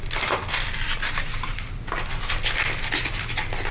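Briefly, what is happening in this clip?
Hands fitting a LiPo battery and its wiring into the foam nose bay of a small RC jet: irregular clicks, taps and scratchy rustling of plastic, wires and foam.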